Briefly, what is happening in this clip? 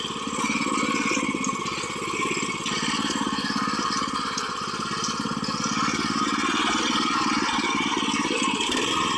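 A 7 HP rotary tiller (power weeder) engine running steadily under way.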